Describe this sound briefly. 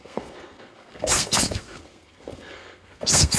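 Step-in double-punch drill.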